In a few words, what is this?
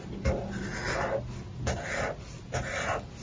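marker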